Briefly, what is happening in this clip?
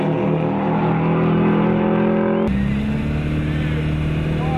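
Rally car engines revving hard and passing by on a tarmac stage, the pitch climbing and dropping through gear changes and sweeping as cars go past. The sound changes abruptly several times between passes.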